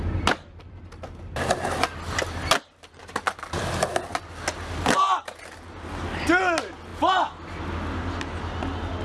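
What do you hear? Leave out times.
Skateboard wheels rolling over concrete in several separate stretches, each cut off abruptly, with sharp clacks of the board's tail popping and the deck slapping down. These are repeated attempts at a heelflip late shove-it off a concrete block.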